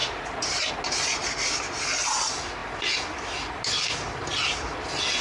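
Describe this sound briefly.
Metal spoon scraping around a stainless steel kadhai while stirring a dry, crumbly mix of roasted besan, sugar and coconut.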